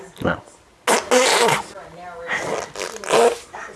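Baby blowing raspberries, buzzing her lips: a loud one of about half a second just after the first second, and a shorter one near three and a half seconds, with small baby vocal sounds between.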